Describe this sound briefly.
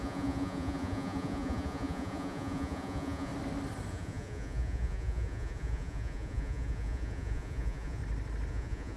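Komatsu PC210 hydraulic excavator's six-cylinder diesel engine running with a steady hum while it works the sheet piles.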